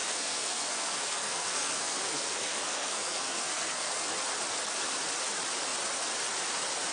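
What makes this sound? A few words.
stream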